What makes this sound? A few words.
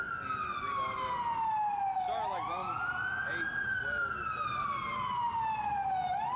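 siren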